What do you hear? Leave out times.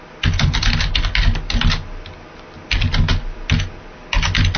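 Typing on a computer keyboard: several short bursts of keystrokes with brief pauses between them.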